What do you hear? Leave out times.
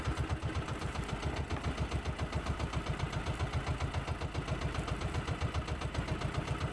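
Engine of a motorized outrigger fishing boat running slowly with a steady, rapid, even beat.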